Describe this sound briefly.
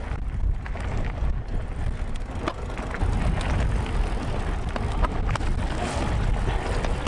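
Mountain bike rolling over a rough gravel track: continuous tyre noise with frequent knocks and rattles from the bike.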